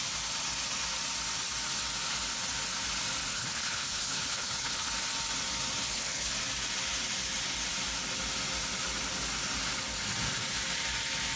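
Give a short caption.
JET JWL-1221VS wood lathe spinning a vase blank while a handful of wood shavings is pressed against it to polish it: a steady rushing hiss of shavings rubbing on the turning wood over a faint steady motor whine.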